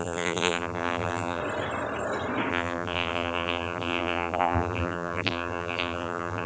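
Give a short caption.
Tomato and spice masala bubbling and sizzling in oil in a pot.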